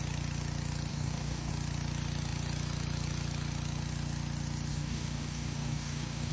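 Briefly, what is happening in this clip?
Pressure washer running steadily: a constant engine drone under the hiss of the water jet blasting grime off concrete.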